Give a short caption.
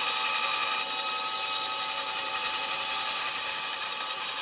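Bandsaw running and cutting a curve through a glued-up pine panel: a steady hiss of the blade in the wood over the hum of the machine.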